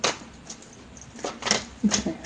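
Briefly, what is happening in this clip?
Tarot cards being shuffled by hand.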